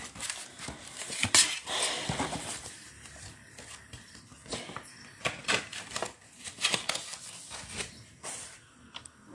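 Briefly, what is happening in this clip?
Handling noise close to the microphone: scattered clicks, knocks and rustles as hands fiddle with something.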